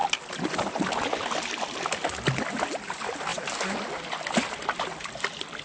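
Water splashing and sloshing, with many small irregular knocks and clicks.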